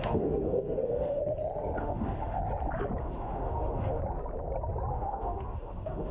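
A splash as the board-mounted action camera plunges under the lake surface, then the muffled rushing and bubbling of water heard from underwater as the paddleboard glides along.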